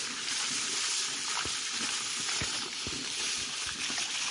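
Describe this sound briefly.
Ripe paddy stalks rustling and crackling as they are gathered and cut by hand, with scattered short clicks and the slosh of feet in muddy paddy water, over a steady hiss.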